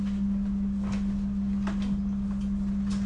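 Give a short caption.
Steady low hum inside a stationary passenger train carriage, with rustling and a few light knocks as a backpack is lifted onto the overhead luggage rack.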